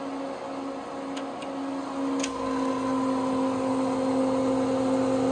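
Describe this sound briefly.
DEC RA81 hard disk drive finishing its spin-up.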